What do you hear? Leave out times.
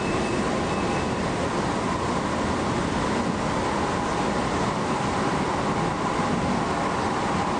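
Light rail car running along its track, heard from inside the passenger cabin.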